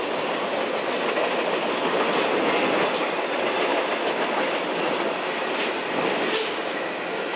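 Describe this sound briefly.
Freight cars of a passing CSX freight train (boxcars and tank cars) rolling by: the steady, continuous noise of steel wheels running on the rails.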